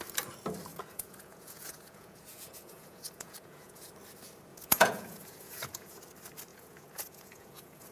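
Scattered light clicks and knocks of a bungee cord being hooked around a truck's front CV axle to hold it aside, with one louder knock about four and a half seconds in.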